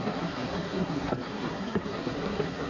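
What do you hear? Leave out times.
A passenger coach rolling along the track, heard from an open window: steady running noise of wheels on rail.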